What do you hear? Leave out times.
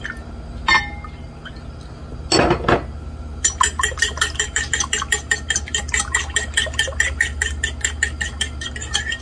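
Fork beating eggs and water in a ceramic bowl.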